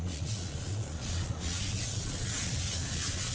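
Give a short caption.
Hands rubbing and smoothing glued patterned paper panels down onto a cardstock card front.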